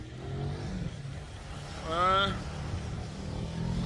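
Steady low rumble of passing car traffic on a busy city road, with one short voiced call that bends in pitch about two seconds in.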